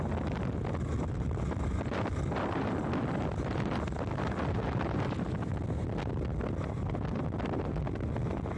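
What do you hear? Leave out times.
A moving road vehicle running steadily, its drive and road noise rushing and low, with wind buffeting the microphone throughout.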